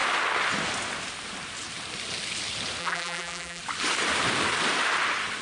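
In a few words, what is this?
waves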